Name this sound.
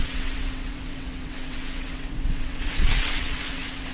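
wind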